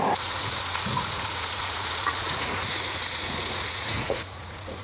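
Stir-fry of pork and pressed tofu sizzling in a hot wok, a steady hiss that grows louder about three seconds in and falls away shortly before the end.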